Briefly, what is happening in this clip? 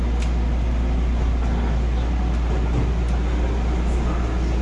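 JR West 221 series electric train running, heard from inside the carriage: a steady low rumble of wheels on rail.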